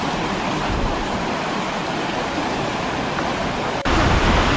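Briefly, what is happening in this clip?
Fast mountain river rushing over rocks and rapids, a steady wash of water noise.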